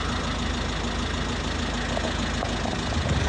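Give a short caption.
Low steady rumble of road vehicles idling while held at the closed crossing.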